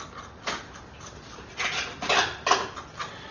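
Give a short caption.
Clinks and scrapes of a utensil, a can and cat bowls being handled as canned cat food is dished out.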